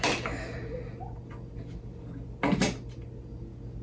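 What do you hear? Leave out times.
Handling of a plastic conditioner bottle.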